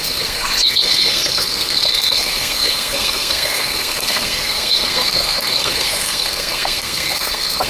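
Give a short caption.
Pond ambience: water trickling under a steady high whine.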